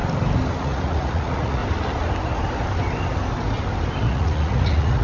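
Steady low background rumble of vehicle traffic.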